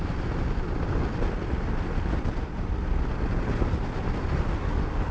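Steady wind rush buffeting the microphone of a BMW G 310 GS motorcycle riding at road speed, with the bike's single-cylinder engine and road noise running underneath.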